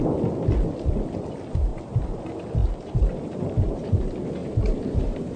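Thunderstorm: steady rain with rumbling thunder, over a run of short low thumps about two to three a second.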